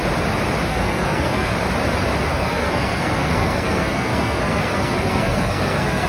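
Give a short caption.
Steady rush of white water from the Falls of Dochart, river water pouring over rocky rapids.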